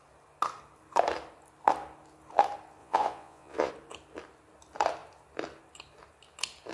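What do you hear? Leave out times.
Close-up chewing of a hard, crunchy slate-type pica item: a quick run of crisp, irregular crunches.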